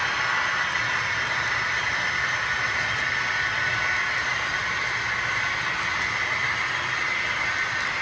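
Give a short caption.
A model railway train, a Class 56 diesel locomotive hauling loaded ballast wagons, pulling away and running steadily along the track. It makes an even mechanical running sound with no change in pace.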